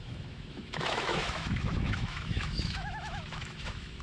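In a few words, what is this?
bird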